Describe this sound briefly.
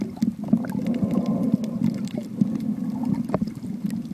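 Underwater sound picked up by a submerged camera in shallow sea water.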